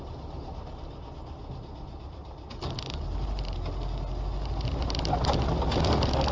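Vehicle interior noise picked up by a dashcam: a low engine hum and road noise, faint at first, that swell about three seconds in and keep building. From about halfway through come scattered rattles and knocks.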